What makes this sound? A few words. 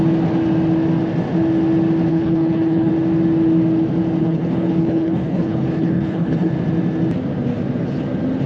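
combine harvester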